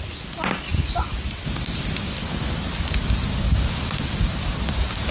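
Outdoor ambience: a low rumble with scattered light clicks and knocks, a sharper knock about half a second in, and a few faint high chirps.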